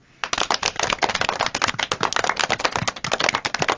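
Hand clapping: a quick, dense run of sharp claps that starts about half a second in.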